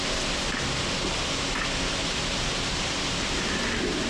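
Steady hiss of workshop room noise, with a few faint clicks as metal parts are handled on the bench and press.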